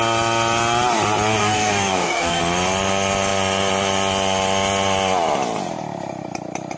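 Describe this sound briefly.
Large two-stroke chainsaw cutting into the trunk of a big mahogany tree, its engine note dipping and recovering again and again as the chain bites into the wood.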